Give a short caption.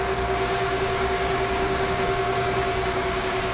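Small 40 mm San Ace 40 cooling fans of a Dell CS24-SC 1U server, only two of the four fitted, running at high speed with a loud, steady high-pitched whine and rushing air while both Xeon CPUs are under full Prime95 load.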